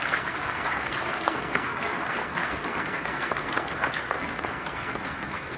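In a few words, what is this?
audience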